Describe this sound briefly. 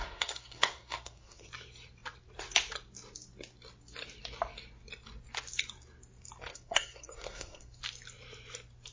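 Close-miked chewing of a mouthful of M&M cookie: soft crunches and wet mouth clicks.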